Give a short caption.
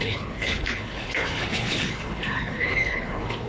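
Metal spoons clinking and scraping against ceramic plates as people eat, in scattered short sharp clicks.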